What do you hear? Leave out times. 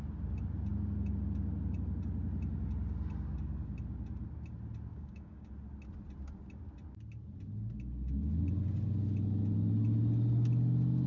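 Straight-piped 5.7-litre Hemi V8 of a 2013 Chrysler 300C, heard from inside the cabin, its catalytic converters gutted and its mufflers and resonators cut out.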